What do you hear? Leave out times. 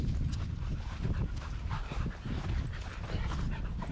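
Loud rumbling wind and movement noise on the camera microphone.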